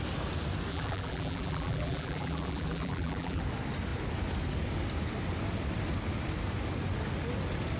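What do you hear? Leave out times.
Steady hiss of falling or splashing water.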